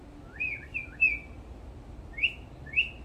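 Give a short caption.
Red-bellied woodpecker calling.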